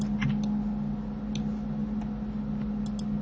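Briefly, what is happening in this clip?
Scattered, irregular clicks of a computer mouse and keyboard being worked, over a steady low electrical hum.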